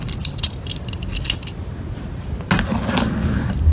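Small sharp clicks and taps from a diecast toy plane being handled, its little landing-gear doors snapping open, with two louder clicks about one and a half and two and three-quarter seconds in as it is put down on a toy runway.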